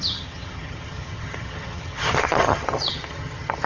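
A bird calling outdoors: a short, high, falling chirp repeated about once a second. About halfway through comes a brief louder noisy burst, and a couple of sharp clicks follow near the end.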